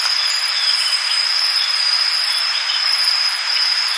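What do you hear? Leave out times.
Night insect chorus of tropical crickets: one steady, high, unbroken trill.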